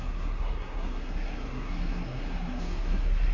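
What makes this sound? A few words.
bus engine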